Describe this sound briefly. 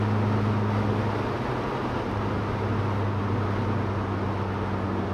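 Mazda RX-8's two-rotor Wankel rotary engine, with a Japspeed aftermarket exhaust, running at steady revs as heard from inside the car.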